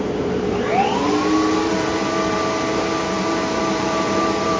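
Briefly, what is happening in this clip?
A steady machine hum.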